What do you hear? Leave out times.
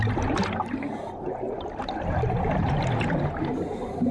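Diver breathing in a surface-supplied Kirby Morgan diving helmet underwater: exhaust bubbles rush and gurgle out in irregular bursts over a deep rumble.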